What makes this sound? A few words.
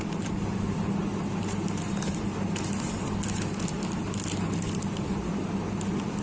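plastic wrapper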